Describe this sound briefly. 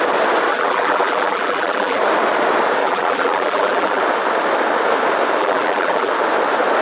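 Steady rush of wind over the onboard camera of a Nano Talon FPV plane in flight, with a faint steady hum from its electric propeller motor.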